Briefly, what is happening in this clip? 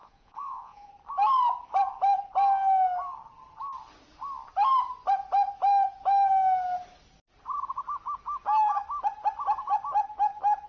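Bangkok-type zebra doves (perkutut bangkok) cooing in their 'keok kok kok kok' call: long rapid runs of short, rolling notes.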